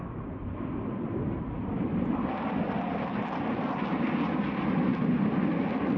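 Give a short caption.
Sukhoi Su-57 twin-engine jet fighter flying a display pass.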